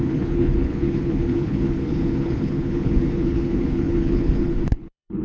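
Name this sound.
airliner cabin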